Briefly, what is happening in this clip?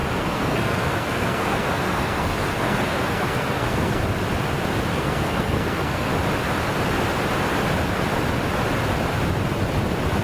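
Steady wind noise buffeting a motorcycle-mounted action camera's microphone at road speed, a dense rushing hiss with the ride's road and machine noise buried beneath it.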